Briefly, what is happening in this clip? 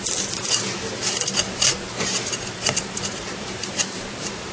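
Skookum Bushtool knife cutting into a dried goldenrod gall: irregular small clicks and short scrapes as the blade shaves and snaps the woody gall, carving the notch for a hand-drill hearth.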